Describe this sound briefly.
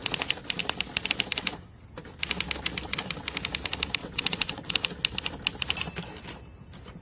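Torpedo 18B portable typewriter typed on quickly.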